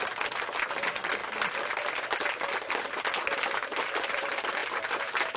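Dense, continuous crackling rustle of nylon tent fabric handled close to the microphone.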